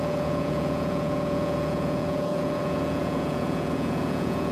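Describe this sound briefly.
Volvo MW500 cold planer's diesel engine idling steadily, with a steady whine over its running.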